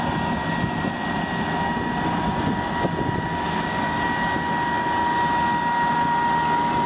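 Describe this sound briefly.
John Deere 1600 Turbo wide area mower's 57 hp turbo diesel running steadily as the mower drives across grass with its three cutting decks down, a steady high whine sitting over the engine.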